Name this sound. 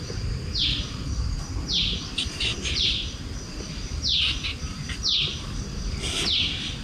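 bird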